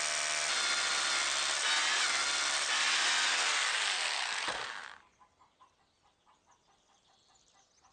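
Power drill with a long masonry bit boring down into a stone block, running steadily under load, then stopping about four and a half seconds in.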